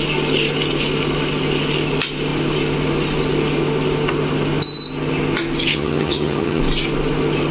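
Parwal sabzi cooking in a pan with a light sizzle over a steady mechanical hum, with scattered clicks of a spoon stirring against the pan. A short high beep sounds about four and a half seconds in.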